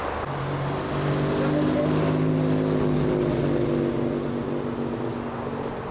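Classic Chevrolet Opala coupé driving past slowly, its engine giving a steady, deep note that swells as it comes close about a second in and fades as it moves off, over background traffic noise.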